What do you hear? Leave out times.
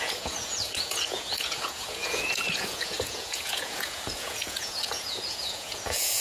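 Cooked snails being eaten by hand.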